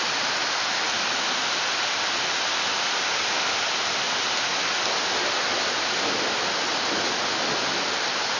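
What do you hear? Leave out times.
Steady rain falling, an even hiss.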